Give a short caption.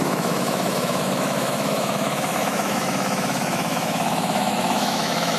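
Shrachi power tiller's 15 hp single-cylinder diesel engine running steadily with a knocking diesel clatter as the tiller is driven over a bed of straw.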